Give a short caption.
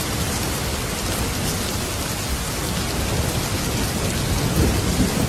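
Heavy rain pouring steadily onto wet ground.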